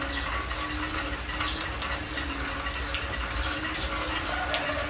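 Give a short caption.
Rain falling steadily, with drops pattering and dripping onto wet concrete and puddles.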